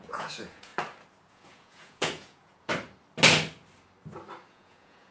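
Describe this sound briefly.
Bonsai scissors cutting the woody base of juniper stems to trim them for cuttings: a quick run of crisp snips and crunches.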